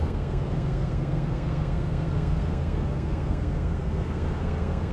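A city bus's engine running with a steady low drone.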